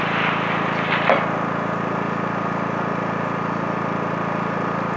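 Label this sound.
rifle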